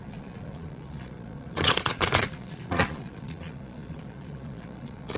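A deck of tarot cards shuffled by hand: a burst of cards rattling against each other about one and a half seconds in, a single tap about a second later, and another burst near the end.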